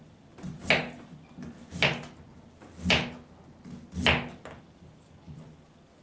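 A knife slicing through a peeled white vegetable and meeting a plastic cutting board, four slow, even strokes about a second apart.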